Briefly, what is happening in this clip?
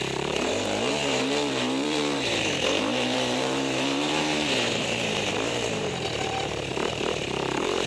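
Enduro motorcycle engine under way, revving up and down over and over.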